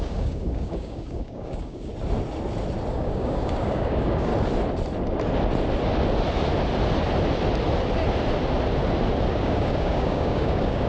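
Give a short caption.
Steady rushing wind noise on a point-of-view camera's microphone, mixed with the scraping rumble of a rider sliding downhill over packed, tracked snow.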